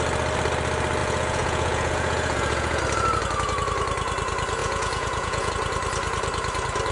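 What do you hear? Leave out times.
Wood-Mizer portable sawmill's engine started with the ignition key.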